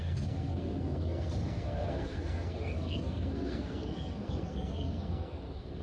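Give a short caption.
Outdoor background.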